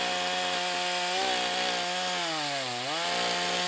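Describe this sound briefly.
Husqvarna 181 SE two-stroke chainsaw cutting into a log at full throttle.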